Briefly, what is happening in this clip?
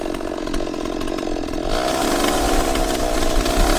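Chainsaw cutting notches into a wooden fence post for a brace's top rail, its engine revving up and down repeatedly.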